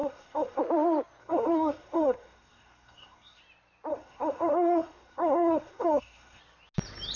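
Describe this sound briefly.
Great grey owl calling: two bouts of about five short, arching hoots each, with a pause between the bouts.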